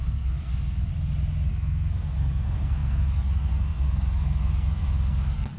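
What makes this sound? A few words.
car engine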